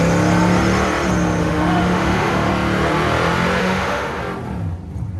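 A race vehicle's engine at full throttle, accelerating hard down the drag strip, with a brief dip about a second in. It fades away over the last second or so as the vehicle pulls away down the track.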